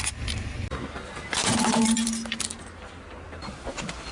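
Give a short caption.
A car tyre rolling over and crushing objects in a run of separate takes, with many sharp cracks and crunches.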